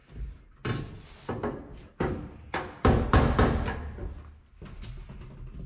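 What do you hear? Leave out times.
Irregular knocks, bangs and scraping from a fiberglass truck-cab panel being worked by hand, struck and pried as damaged layers are broken away.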